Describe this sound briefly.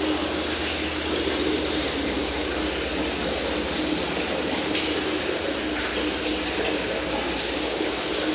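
Steady rush of circulating aquarium water from the tank's pump, with a low steady hum underneath.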